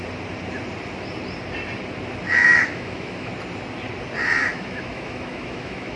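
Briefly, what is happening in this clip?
A crow cawing, about ten single harsh caws at irregular intervals over a low steady background.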